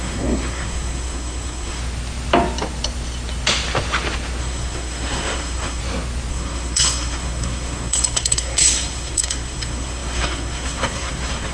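Scattered metallic clinks and clicks of hand tools on the stock Jeep JK brake caliper as the brake line's banjo bolt is undone, over a steady low hum. A sharp clink comes about six and a half seconds in, then a quick run of ringing clinks a second or two later.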